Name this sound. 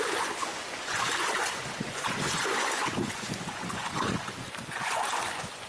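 water splashing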